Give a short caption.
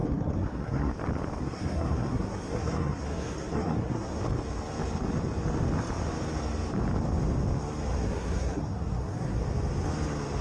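Snowmobile engine running as the sled is ridden through snow, its pitch rising and falling with the throttle.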